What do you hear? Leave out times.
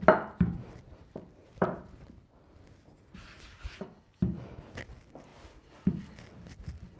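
Wooden rolling pin rolling out shortcrust pastry dough on a floured worktop: irregular knocks and thuds as the pin is set down, gripped and pressed, with softer rolling and handling sounds between.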